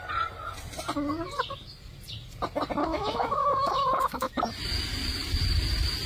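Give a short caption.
Chickens clucking in short pitched calls.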